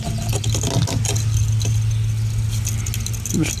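Sharp clicks and snaps of 3D-printed plastic support tabs being cut and pried off a stack of face shield frames with a pocket knife. The loudest snap comes right at the start and a few more follow about a second in, with faint ticks of small plastic bits between them, over a steady low hum.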